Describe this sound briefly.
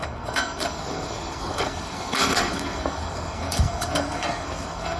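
Scattered light clicks and knocks.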